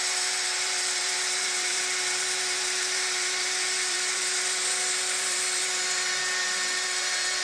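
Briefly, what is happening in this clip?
Proxxon spindle on a home-built gantry CNC router, spinning at high speed while its bit mills through a wooden disc: a steady whine over the noise of the cutting.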